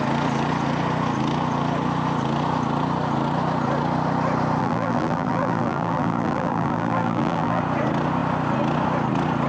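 A steady low engine hum under a constant wash of outdoor noise, unchanging throughout.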